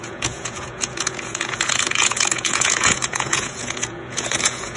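A foil blind-bag pouch crinkling as it is handled, a dense run of crackles that is loudest in the middle.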